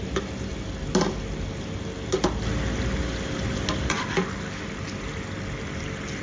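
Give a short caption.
Sesame-coated glutinous rice balls deep-frying in a saucepan of oil over medium heat, giving a steady bubbling sizzle as a wire skimmer turns them. A handful of sharp clicks break through it at intervals.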